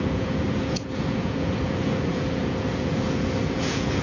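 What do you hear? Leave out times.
Loud, steady machinery drone with a constant hum, with runs of short, evenly spaced high beeps now and then, like a vehicle's backup alarm.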